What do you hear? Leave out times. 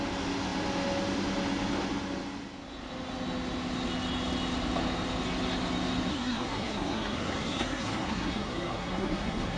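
Excavator-mounted vibratory hammer (vibro sinker) driving steel sheet piles into the ground, over the excavator's running diesel engine: a loud, continuous mechanical drone.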